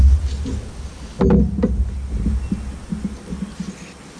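Handling noise with low thumps, then a sharp knock with a short ring about one and a half seconds in as a perforated metal exhaust baffle is set down on a wooden table, followed by lighter handling sounds that fade.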